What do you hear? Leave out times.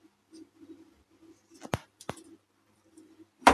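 Yellow plastic modak mould being handled and filled with dough.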